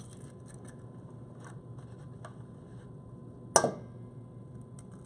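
An egg knocked once against the rim of a stainless steel mixing bowl, a sharp crack with a brief metallic ring about two-thirds of the way through. Before it, faint small crackles of eggshell being pulled apart.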